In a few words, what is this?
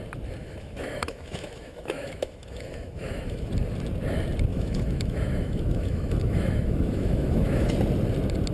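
bicycle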